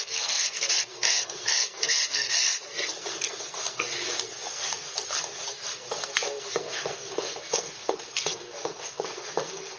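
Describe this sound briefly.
Mason's steel drag scraped back and forth over Bath stone in quick repeated rasping strokes, dressing the moulding down to its marked line.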